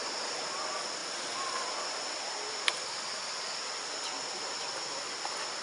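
Steady, high-pitched chorus of insects droning without a break, with a single sharp click about halfway through.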